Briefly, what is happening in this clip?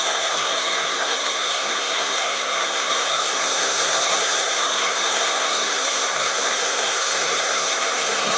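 Handheld hair dryer running steadily: a constant rush of blown air from its fan.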